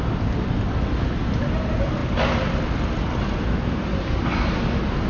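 Busy city street ambience: a steady low rumble of traffic, with brief swells of noise about two and four seconds in.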